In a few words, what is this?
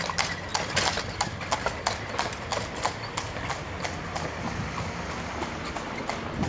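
horse hooves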